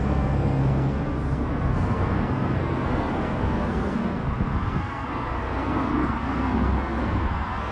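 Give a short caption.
Street ambience from a walking camera: wind buffeting the microphone with a steady low rumble, and road traffic passing alongside.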